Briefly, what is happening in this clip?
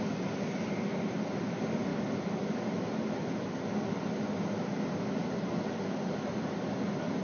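A steady low mechanical drone.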